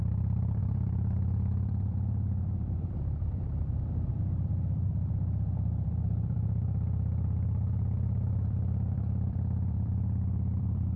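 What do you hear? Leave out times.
Harley-Davidson Breakout's V-twin engine running steadily under way, heard from the rider's seat.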